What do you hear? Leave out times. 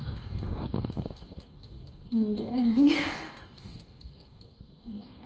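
Indistinct, muffled voices and low handling noises in a small room.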